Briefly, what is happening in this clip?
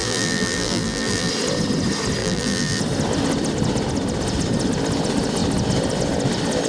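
Mi-17 helicopter running close by: steady turbine whine over dense rotor noise, with a fast, even blade chop.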